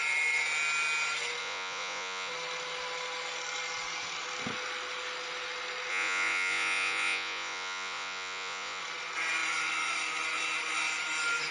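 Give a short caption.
Corded angle grinder running steadily with a constant whine.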